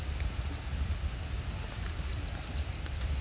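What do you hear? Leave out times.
Outdoor ambience.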